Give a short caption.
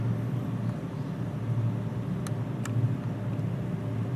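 Steady low drone of running machinery, with a few faint steady tones above it and an occasional faint click.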